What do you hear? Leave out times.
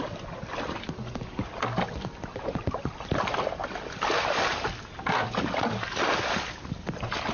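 Shallow muddy water splashing and sloshing as children wade through it and push a plastic bucket through the water, in irregular bursts.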